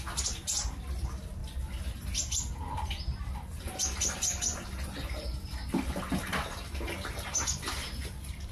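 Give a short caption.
Caged konin (kolibri ninja, a sunbird) chirping.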